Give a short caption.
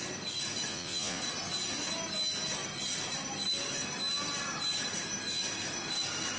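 Milk separator machine running with a steady high-pitched whine over a continuous mechanical rattle.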